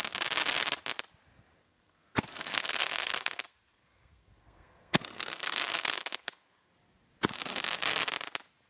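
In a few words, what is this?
firework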